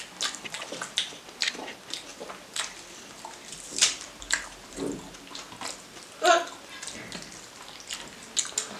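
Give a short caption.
Close-miked eating sounds: chewing and biting of pork curry and rice, with irregular sharp wet smacks and clicks.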